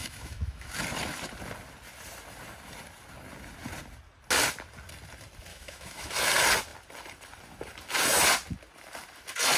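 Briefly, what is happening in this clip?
Tent fabric rustling and scraping as it is handled, in a string of separate bursts of noise.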